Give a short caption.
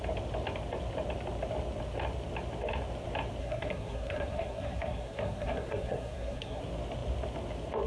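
Phillips screwdriver taking out the screws of a Razor MX350 electric dirt bike's battery casing: soft, irregular clicks and ticks of the tool and screws.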